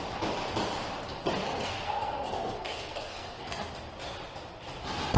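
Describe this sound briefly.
Airsoft gunfire and BB hits echoing in a large indoor hall: scattered clicks and knocks over a busy background with some voices.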